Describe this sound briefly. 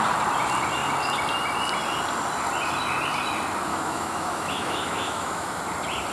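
Birds chirping in many short, repeated calls, with a thin steady high-pitched whine underneath.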